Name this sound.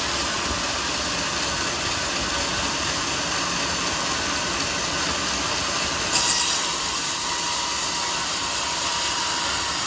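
sawmill saw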